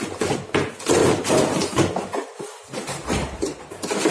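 Cardboard drone box being opened by hand, its inner tray slid out of the printed sleeve: irregular scraping, rustling and knocks of cardboard, loudest about a second in.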